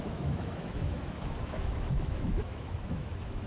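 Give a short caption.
Wind buffeting the microphone, with water lapping and splashing against a boat hull: an uneven low rumble over a steady hiss.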